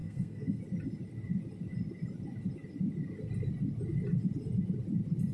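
Jet airliner cabin noise on descent: a steady low rumble of engines and airflow heard inside the cabin, with a faint steady high whine above it.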